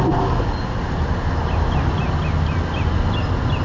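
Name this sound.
fish splash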